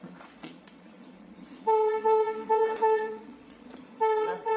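Vehicle horn honking in short toots: four quick toots in a row, then two more about a second later. Faint clinks of tools sound earlier on.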